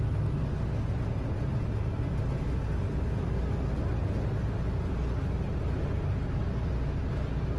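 High-speed passenger ferry's engines running steadily as the boat pulls away from the pier: a loud, even low rumble with a hiss above it.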